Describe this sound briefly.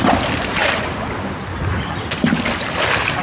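Hand-thrown balls of groundbait landing in the canal one after another, several dull plops.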